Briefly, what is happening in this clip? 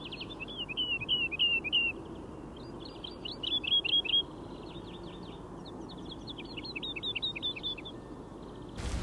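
Woodlark singing.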